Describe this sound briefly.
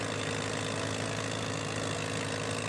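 Vintage Allis-Chalmers tractor engine running steadily under load as the tractor drags a weight-transfer sled, holding an even pitch throughout.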